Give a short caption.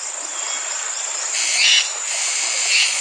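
Insects calling in a steady high-pitched drone.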